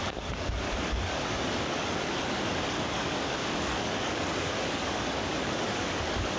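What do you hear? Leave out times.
Steady rushing of a flood-swollen river's muddy rapids churning through a rocky channel, with wind buffeting the microphone in low bumps now and then.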